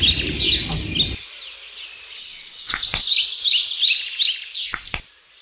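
Small songbirds chirping continuously in a quick, overlapping chorus, with two pairs of sharp clicks, about two and a half and about four and a half seconds in.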